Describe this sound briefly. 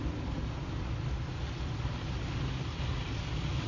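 Automatic car wash heard from inside the car's cabin: water spray beating on the windshield and body over a steady low rumble.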